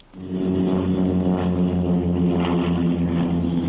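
Light single-engine airplane's piston engine and propeller running at a steady idle, with a low, even drone that comes in about a third of a second in.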